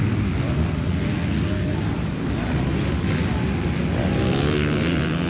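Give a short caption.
Several MX2 motocross bikes racing on the track, their engines revving up and down together in a continuous mix, the pitch rising and falling as the riders throttle on and off.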